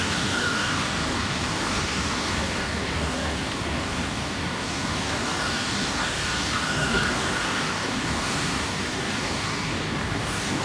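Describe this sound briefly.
Machine motor whine: a tone that rises, holds.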